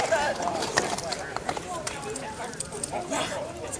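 Several riders' voices talking at a distance, with scattered clicks of horses' hooves on the paved road.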